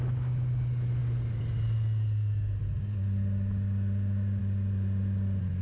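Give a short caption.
Motorcycle engine running steadily on the move, with road and wind noise underneath.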